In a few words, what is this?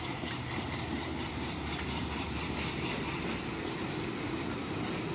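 diesel train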